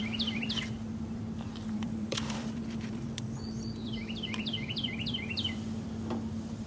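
A songbird singing two phrases, each a quick run of about six down-slurred notes, one at the start and one about four seconds in. A single sharp click about two seconds in.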